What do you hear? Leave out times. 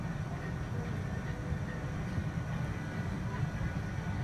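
Steady low hum of a casino floor with scattered sharp clicks, about a dozen, of the buttons on a video poker machine being pressed to hold and deal cards. The machine itself plays no game sounds.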